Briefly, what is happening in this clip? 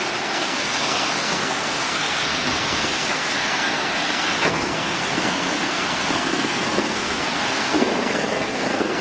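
Ballast train's hopper cars rolling slowly along the track while crushed stone pours from their bottom gates onto the rails: a steady rushing, rattling noise.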